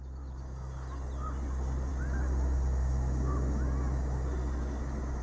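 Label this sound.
diesel locomotive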